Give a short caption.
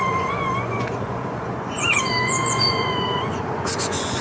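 Street cats meowing for food.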